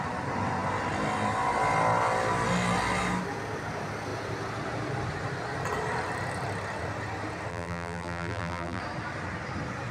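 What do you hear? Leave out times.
Steady road traffic noise.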